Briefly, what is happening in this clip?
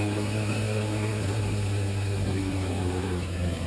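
Kawasaki Z1000's inline-four engine running at low speed through tight turns, its pitch rising and falling with the throttle, with wind rushing over the microphone.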